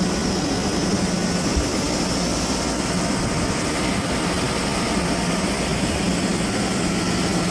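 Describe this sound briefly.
Carrier split air-conditioner outdoor unit running: a steady rush of fan air over a constant low hum.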